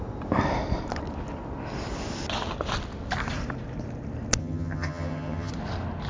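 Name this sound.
ambience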